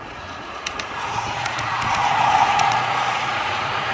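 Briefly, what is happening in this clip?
N gauge model train running along the layout's track, its motor and wheels giving a steady rumble with a low hum.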